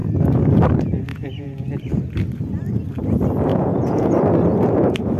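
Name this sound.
wind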